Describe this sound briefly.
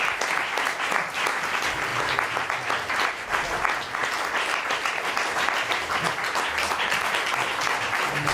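Audience applauding steadily, many hands clapping at an even level.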